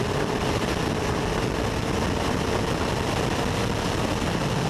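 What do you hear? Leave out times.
Sport motorcycle ridden at steady highway speed.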